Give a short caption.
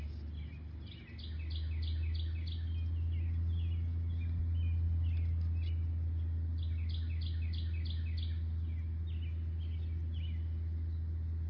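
Birds singing in short repeated trills over a steady low rumble.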